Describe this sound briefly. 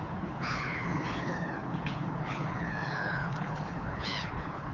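Wild birds giving short, harsh calls at irregular intervals, a few falling in pitch, over steady outdoor background noise.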